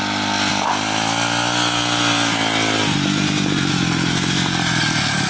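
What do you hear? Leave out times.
Three-wheeled ATV engine revving hard and easing off again and again.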